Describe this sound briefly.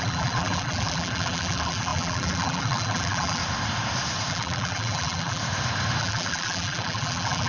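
Mil Mi-8 helicopter's twin turboshaft engines running on the ground with the rotors turning: a steady high turbine whine over a rushing rotor and exhaust noise.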